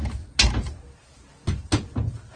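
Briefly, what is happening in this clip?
Hammer blows on a punch against a rusty cast-iron Lister vaporiser casting, about a dozen sharp metallic strikes. They come as three quick blows.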